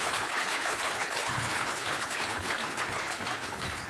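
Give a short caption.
Audience applauding in a hall, in two rounds.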